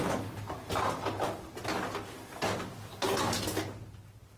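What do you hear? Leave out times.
Footsteps crunching and scuffing on loose rock and gravel, in an irregular walking rhythm.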